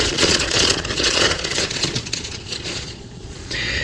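Thin clear plastic bag crinkling and rustling as a plastic model-kit sprue is slid out of it by hand. It dies down a few seconds in.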